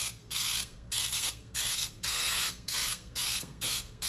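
Aerosol can of cooking-oil spray hissing in a series of short bursts, about two a second, as it greases a ceramic baking dish.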